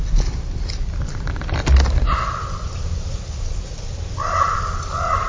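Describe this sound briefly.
A corvid calling.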